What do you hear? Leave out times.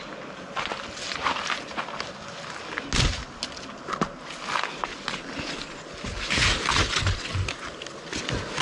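Footsteps on dry garden soil, irregular and unhurried, as someone walks between rows of vegetable plants.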